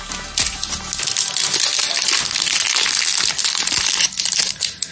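Crinkling and tearing of a trading-card pack wrapper as a pack of basketball cards is torn open, a dense run of crackles starting about half a second in.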